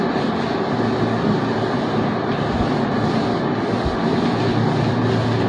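A whiteboard eraser rubbing across the board as the writing is wiped off, over a steady background hum and hiss.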